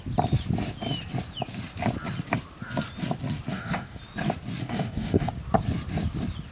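Dried red chillies being crushed and ground on a flat stone slab with a hand-held round stone: stone rasping and knocking on stone in short, irregular strokes.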